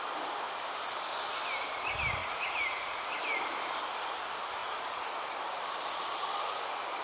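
Barred owl giving two high, drawn-out screeching calls, each about a second long and rising slightly, about half a second in and again near the end, the second louder. A few short falling chirps sound between them.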